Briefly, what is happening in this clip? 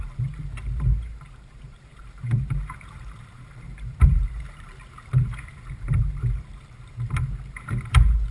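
A J/24 keelboat under sail through chop.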